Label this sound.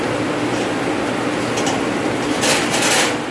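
machinery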